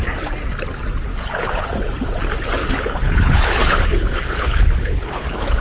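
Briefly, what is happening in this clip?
Wind buffeting the microphone, with the irregular swish and splash of feet wading through shallow, ankle-deep water.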